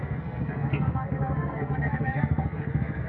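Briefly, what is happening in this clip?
Vehicle engines running steadily, with men's voices shouting over them.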